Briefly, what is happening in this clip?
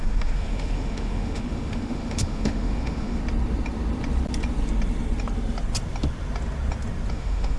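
Pickup truck engine running with a steady low rumble.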